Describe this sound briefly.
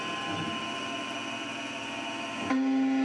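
CNC mill spindle spinning a 3/8-inch two-flute carbide end mill at 8000 rpm, with the hiss of coolant spray.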